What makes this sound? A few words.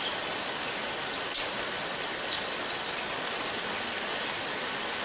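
forest ambience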